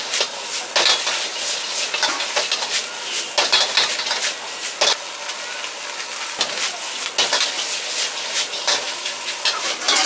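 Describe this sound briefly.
Noodles stir-frying in a wok over a high gas flame: a steady sizzling hiss, broken by irregular sharp clanks and scrapes as a metal ladle strikes and stirs against the wok.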